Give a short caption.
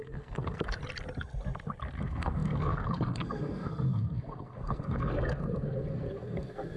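Scuba diver's regulator breathing underwater.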